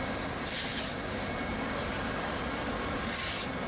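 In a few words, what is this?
background hum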